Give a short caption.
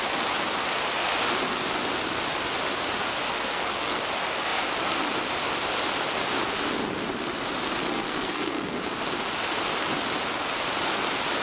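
Loud, steady rush of airflow mixed with the electric motor and propeller of a Bixler 2 foam RC plane, heard through a camera mounted on the plane in flight.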